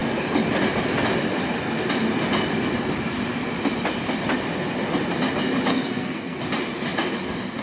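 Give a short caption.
Skoda-built BDZ class 45 electric locomotive and its passenger coaches rolling past close by, wheels clicking over the rail joints.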